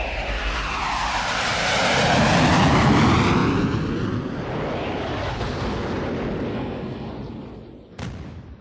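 Jet-powered land speed record car passing at high speed: loud jet engine noise swells to a peak about two and a half seconds in, with a sweeping shift in tone as it goes by, then fades away. A single sharp crack comes near the end.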